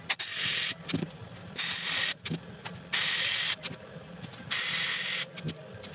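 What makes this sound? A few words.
sandblaster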